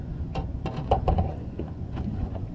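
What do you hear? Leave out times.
Small boat on open water: a steady wash of water and wind noise with a faint low hum.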